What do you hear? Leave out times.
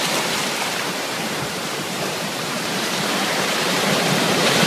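Sea surf breaking and washing over rocks.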